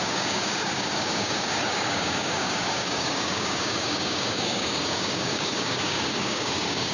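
Steady rush of a waterfall's falling water, an even, unbroken wash of noise.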